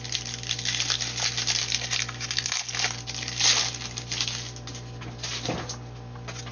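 Plastic wrapping crinkling and tearing as a sealed box of trading cards is unwrapped and opened, in irregular crackling handfuls.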